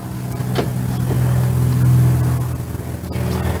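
A jacked-up camper trailer wheel rocked side to side by hand, checking the wheel bearings for play, with faint handling sounds and one light click a little under a second in, over a steady low hum.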